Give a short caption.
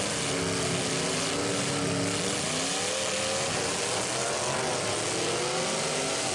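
Several demolition derby car engines revving up and down at once, their pitches rising and falling over each other as the cars shove and ram in the dirt arena, loud and continuous.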